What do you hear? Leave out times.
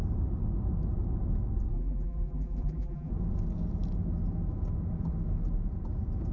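A car driving at a steady pace: continuous low engine and road rumble, with a few faint clicks.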